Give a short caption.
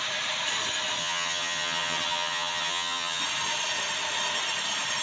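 Large band sawmill running steadily while it saws a white meranti timber into boards, a constant hissing machine noise with a steady whine.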